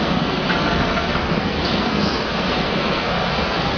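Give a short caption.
Street traffic noise with vehicles running.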